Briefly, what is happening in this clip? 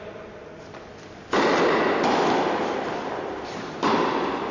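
Tennis ball struck by rackets in a rally.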